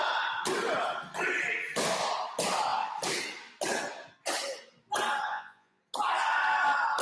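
Taekwondo kicks and landings on a foam mat with kihap shouts: about ten sudden loud hits in quick succession, each trailing off in hall echo, the longest near the end.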